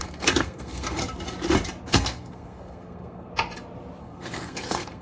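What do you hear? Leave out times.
Light, scattered clicks and taps, with a faint plastic rustle, of a knife cutting butter and crab legs being handled in a plastic oven bag as butter is rubbed onto them.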